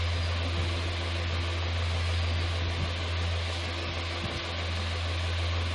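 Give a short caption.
Steady low hum under an even hiss, with no clear events standing out.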